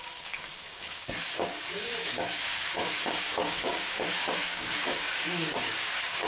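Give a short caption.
Shallots and green chillies sizzling in hot oil in a wok-style pan.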